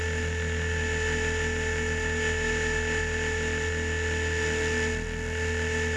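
Align T-Rex 550 electric RC helicopter's motor and rotors, heard from a camera mounted on the airframe: a steady whine over a low rotor hum, holding one pitch throughout.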